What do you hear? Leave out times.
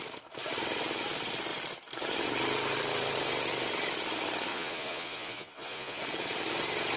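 A1 longarm quilting machine stitching.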